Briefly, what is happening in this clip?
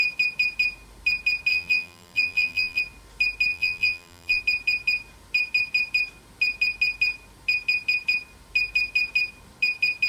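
DJI Inspire 1 remote controller beeping steadily while its firmware installs.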